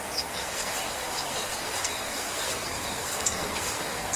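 Outdoor ambience: a steady hiss with scattered faint, short bird chirps.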